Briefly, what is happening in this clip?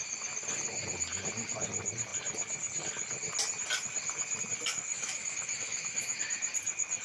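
Night chorus of crickets chirping steadily, several insects at different pitches, with a few sharp crackles from the wood fire.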